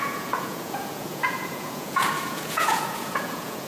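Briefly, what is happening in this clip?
Wild turkeys calling from the roost before fly-down.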